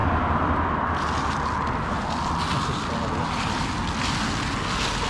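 Road traffic passing close by: a steady rush of tyre and engine noise that swells and eases, with a low rumble of wind on the microphone.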